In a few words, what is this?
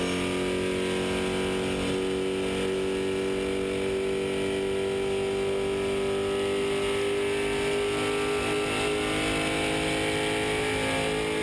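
race car engine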